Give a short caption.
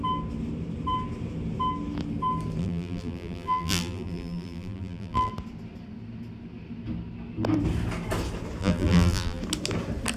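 An Otis traction elevator cab descending.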